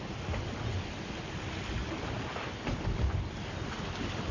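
Wind buffeting the microphone over water lapping and slapping against a boat's hull, a steady rumbling wash.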